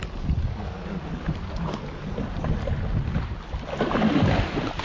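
Wind and sea noise against a boat hull. About four seconds in, a hooked shark thrashes and splashes at the surface beside the hull, giving a louder burst of splashing.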